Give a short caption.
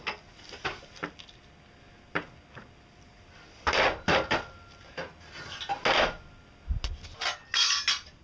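Steel parts of a homemade differential clinking and clanking as they are handled and set in place on a steel base plate: irregular knocks.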